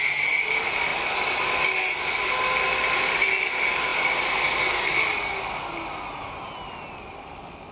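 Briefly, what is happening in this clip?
Angle grinder working steel.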